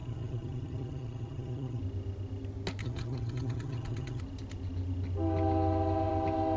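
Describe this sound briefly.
A BNSF freight train's diesel locomotives approach with a low drone that grows louder, broken by scattered sharp clicks.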